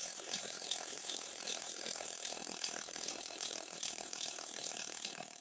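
A bicycle rolling along a trail: a steady hiss of tyres and drivetrain with a light, regular ticking. It cuts off near the end.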